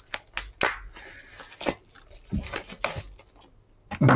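Hands handling laptop parts and plastic: a string of small clicks and crackles, then a louder rustling bump about four seconds in.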